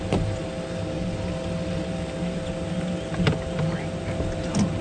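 A boat motor running steadily with a low hum and a faint constant whine. About three short, light knocks come through it, the last two close together near the end.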